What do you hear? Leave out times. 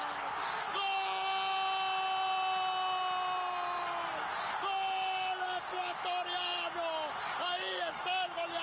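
A Spanish-language football commentator's drawn-out goal cry.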